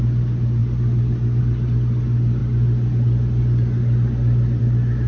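Steady low electrical hum of running aquarium equipment, with a ladder of evenly spaced overtones and a faint hiss above.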